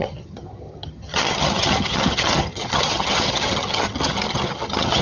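Baking paper crinkling and rustling as it is handled, starting about half a second in, with many small crackles.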